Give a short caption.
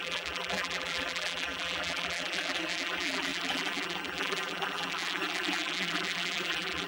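Model trains running on the layout's track.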